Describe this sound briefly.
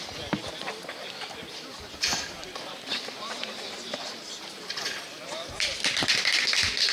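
Background voices with scattered sharp knocks of a basketball bouncing during a streetball game.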